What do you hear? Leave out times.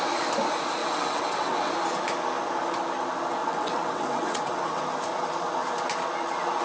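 A steady mechanical hum from a running motor, with a few sharp clicks and taps now and then.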